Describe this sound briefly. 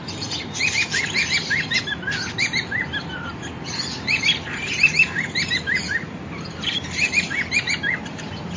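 A flock of budgerigars chattering continuously, many quick, overlapping chirps and warbles running without a break.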